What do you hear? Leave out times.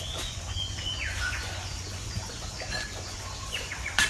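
Small birds chirping with short gliding calls.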